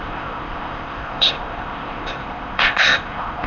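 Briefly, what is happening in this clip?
Metal utensils clinking against a steel saucepan as sugar is tipped in and the thickened milk is stirred.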